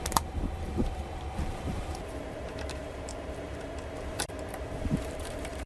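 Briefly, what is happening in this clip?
Scattered small clicks and taps of hand tools and small parts being handled inside an opened Samsung Galaxy S22 Ultra.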